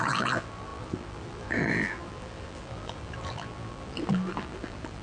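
A man's loud, breathy exclamations while eating: one at the start, a shorter one about one and a half seconds in and another near the end, with quieter mouth and chewing sounds between.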